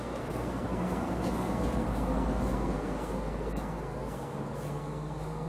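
A motor vehicle passing close by, its engine and road noise swelling to a peak about halfway through and then fading.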